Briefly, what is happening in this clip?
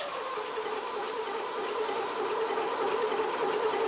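Starter motor cranking the old Bray wheel loader's diesel engine on a cold start, with a steady whine.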